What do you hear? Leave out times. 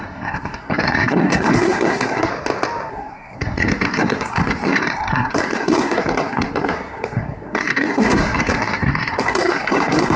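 Fireworks display: rapid, dense bangs and crackling bursts of aerial shells and fountains.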